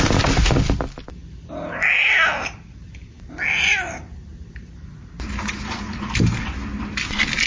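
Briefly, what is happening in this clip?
A cat in a cardboard box.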